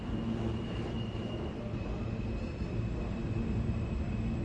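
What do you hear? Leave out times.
Subway trains running into underground stations: a steady rumble with high wheel squeal on and off.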